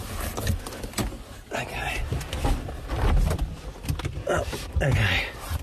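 Scattered knocks and rustles of someone moving about inside an old car's cabin, with a heavier low thump about three seconds in.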